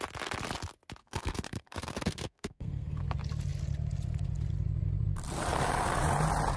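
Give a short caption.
A car tyre rolling slowly over and crushing small objects, edited as a string of short clips: a dense run of sharp cracks and crackles, broken by two brief drops to silence at cuts.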